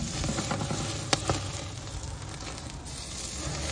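A sous-vide ribeye sizzling as it sears on a hot charcoal grill grate, with two sharp metal clicks from the tongs, one at the start and one just over a second in.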